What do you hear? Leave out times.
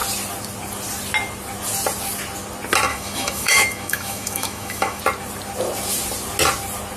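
A steel ladle scraping and clinking against the inside of an aluminium pressure cooker as chunks of meat curry are scooped out.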